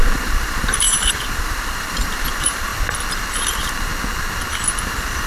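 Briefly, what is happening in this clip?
Scattered small metallic clinks and clicks of chain and harness fittings.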